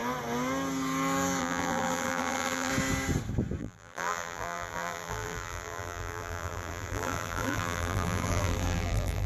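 Arctic Cat Alpha One snowmobile's two-stroke twin engine revving hard in deep powder. The revs waver, hold at a steady high pitch for a couple of seconds, break off briefly about three and a half seconds in, then rise and fall again before dropping to a low rumble near the end.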